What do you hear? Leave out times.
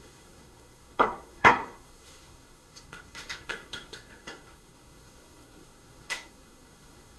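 Kitchenware being handled.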